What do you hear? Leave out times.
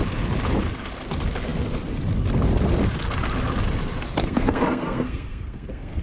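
Mountain bike descending a dry, rocky dirt singletrack at speed: wind buffeting the camera's microphone over the rumble of tyres on dirt, with frequent knocks and rattles from the bike as it hits bumps.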